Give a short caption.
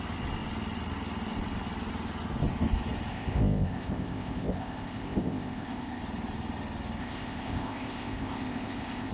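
A small vehicle engine running steadily.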